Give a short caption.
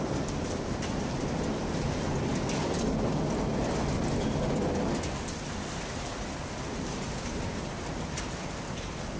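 Thunderstorm: rain falling steadily, with many sharp ticks of drops striking surfaces.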